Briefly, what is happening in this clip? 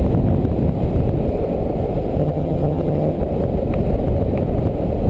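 Wind rushing over an action camera's microphone at downhill longboard speed, a loud, steady roar with no pitch to it.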